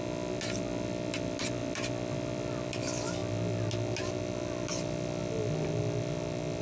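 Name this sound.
spoon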